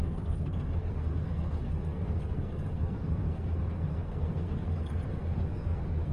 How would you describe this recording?
...a conveyor belt that brings material from the nearby coast to industrial sites all along the road to the Mureung Valley...